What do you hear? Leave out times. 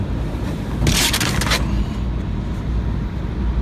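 Handling noise on the handheld camera: a few light clicks and a sharp knock.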